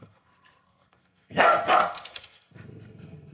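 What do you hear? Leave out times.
Puppy barking in sharp, loud barks.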